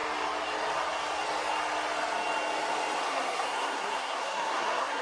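Handheld hair dryer running steadily, drying a rinsed dog toy: an even rush of air with a faint, thin steady whine.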